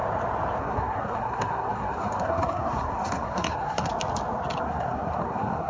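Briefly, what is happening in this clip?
A horse's hoofbeats.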